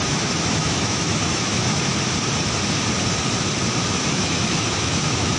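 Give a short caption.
Steady rush of fast-flowing water, a torrent of floodwater.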